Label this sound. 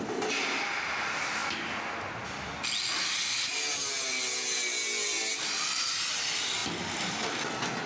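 hammer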